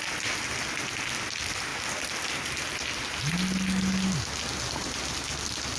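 Light rain falling steadily on a wet street and trees, with many small drop ticks close by. A brief low hum rises, holds and falls away about three and a half seconds in.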